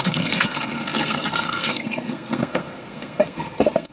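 Chicken mince being washed by hand in water: faint sloshing and dripping, with a couple of sharp clicks about three and a half seconds in.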